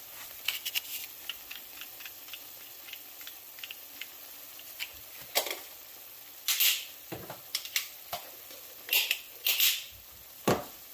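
Scattered light clicks and taps of kitchen utensils and containers, with a few sharper taps about five and a half, six and a half, nine and a half and ten and a half seconds in, over a faint crackle of onions simmering in liquid in a griddle pan.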